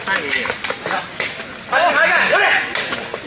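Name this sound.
takraw ball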